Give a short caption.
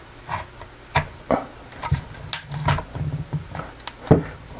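Spudger prying at the snap-fit clips around the edge of a laptop battery's plastic and metal case: irregular clicks and snaps.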